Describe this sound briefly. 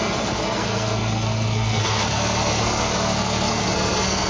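Schäffer 2024 SLT compact loader's diesel engine running while the loader handles a 500 kg big bag on its forks.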